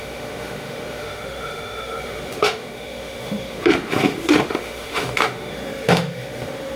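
Knocks and clinks as a jar of desi ghee and steel kitchen utensils are handled: one sharp knock about two and a half seconds in, then a quick run of half a dozen clinks and knocks, over a steady hum.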